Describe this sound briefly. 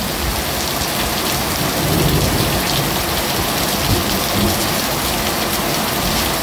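Heavy rain pouring steadily during a thunderstorm.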